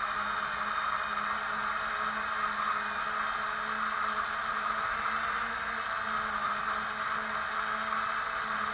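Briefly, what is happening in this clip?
Small brushless quadcopter motors and propellers whining steadily in flight, heard close up from on board the drone.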